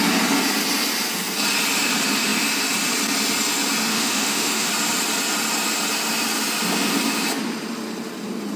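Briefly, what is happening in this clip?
CNC plasma cutting torch on an H-beam cutting robot cutting through a steel beam.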